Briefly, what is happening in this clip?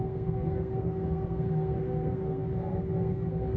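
Cabin sound of an Airbus A318 taxiing: the jet engines idle with a steady whine on two even pitches, over a constant low rumble.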